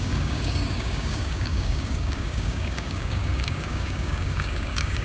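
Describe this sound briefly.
Brass HOn3-scale model of a D&RGW K-37 steam locomotive running along the track: a steady low rumble of its motor, gearing and wheels, with scattered light clicks.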